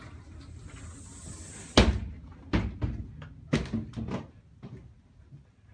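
A door slams shut about one and a half seconds in, with a sharp, loud bang. Several lighter knocks and thumps follow over the next three seconds.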